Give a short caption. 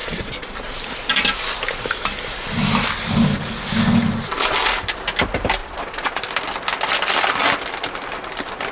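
Washing up at a small sink.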